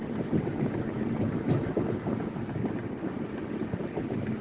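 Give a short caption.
Steady road noise of a car driving at speed: a low, even drone of tyres on asphalt and engine, with wind rush.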